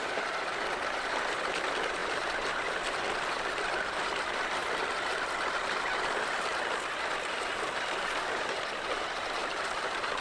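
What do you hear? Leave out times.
Traxxas TRX-4 RC crawler's electric motor and geared drivetrain whirring steadily under load as it tows two other RC trucks.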